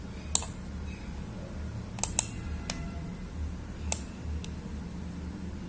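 Computer mouse clicking: about seven short, sharp clicks at irregular intervals, two in quick succession near the middle, over a faint low hum.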